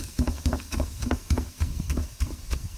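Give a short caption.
Wooden pestle pounding chilies into a paste in a stone mortar.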